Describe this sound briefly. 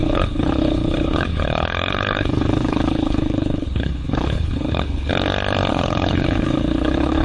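Honda Tornado trail bike's single-cylinder four-stroke engine, bored out to 293 cc, running throughout and revving up and down unevenly, with scattered clatter.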